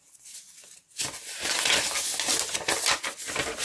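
A folded paper instruction leaflet being unfolded and handled: crisp rustling and crackling of paper, starting about a second in and going on in quick irregular bursts.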